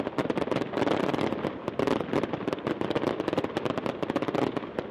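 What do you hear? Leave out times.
Aerial fireworks firing in a continuous barrage: dense, rapid bangs and crackles from many shells and comets going off at once, with no let-up.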